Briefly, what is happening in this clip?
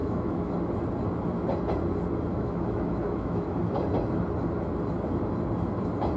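JR 113-series electric multiple unit running along the line: a steady rumble of wheels and running gear, with irregular clicks as the wheels cross rail joints.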